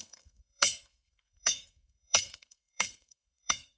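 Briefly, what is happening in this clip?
Hand hammer striking stone over and over.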